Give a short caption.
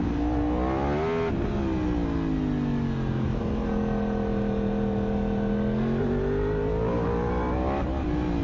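2018 Yamaha R1 sportbike's 998 cc crossplane inline-four engine under way, heard from the rider's seat. Its pitch climbs and falls again and again as the rider opens the throttle, shifts up and rolls off.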